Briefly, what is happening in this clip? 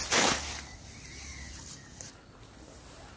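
Leafy green plants and dry grass being cut with a machete and gathered by hand.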